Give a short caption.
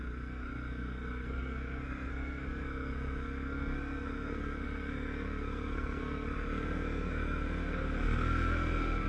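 ATV engine running under way, heard from the rider's own machine, which is fitted with an aftermarket performance exhaust tip that adds bass.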